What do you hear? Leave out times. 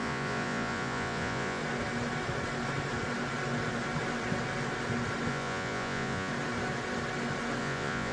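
Metal lathe running under a heavy turning cut on a slender workpiece, the cutting tool chattering: a steady ringing whine of several tones over the motor and gear noise. The chatter is caused by the workpiece's small diameter, which flexes under the cut.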